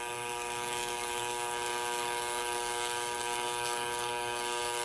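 AC TIG welding arc on aluminium from a Miller Dynasty 350 inverter set to 120 Hz and 75% electrode-negative balance, giving a steady, even buzz pitched by the 120 Hz current.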